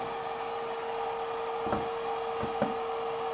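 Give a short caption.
Handheld hair dryer picked up and switched on: a few knocks and clicks of handling.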